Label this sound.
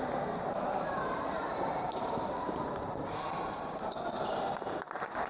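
table tennis ball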